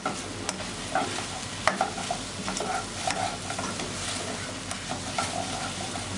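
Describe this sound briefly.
Potato, carrot and onion chunks sizzling steadily in oil in a nonstick pot.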